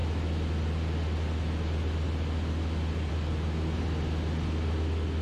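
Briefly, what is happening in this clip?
Single-engine piston airplane's engine and propeller droning steadily in cruise, heard inside the cabin as a loud, even deep hum with airflow hiss over it.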